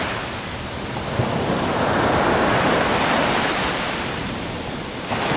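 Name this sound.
ocean waves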